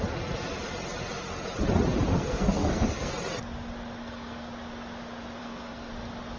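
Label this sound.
rumble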